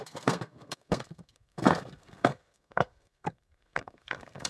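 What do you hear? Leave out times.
Rocks being stacked by hand over a buried cooking pot, knocking and clacking against one another, with gravel scraping as small stones are packed around the pile.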